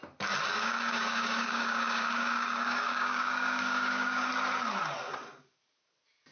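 Built-in coffee grinder motor of a Philips automatic espresso machine running steadily for about four and a half seconds, then winding down with a falling pitch. It turns freely now that a jammed leftover bean has been cleared from the grinder.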